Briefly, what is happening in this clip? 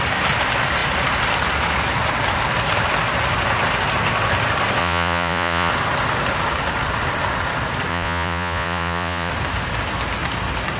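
Hornby Stanier 4P 2-6-4 tank engine model hauling coaches along OO gauge track: a steady whirr and hiss of the motor and wheels on the rails with a low rumble and faint ticking.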